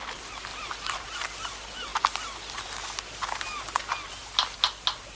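Gulls calling, a scatter of short squawks and cries, some in quick clusters, over a faint steady low hum.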